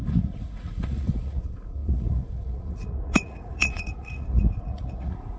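Footsteps on dirt with a low rumble of wind and handling on the microphone. About three seconds in come two sharp, ringing clinks about half a second apart, then a few fainter ticks.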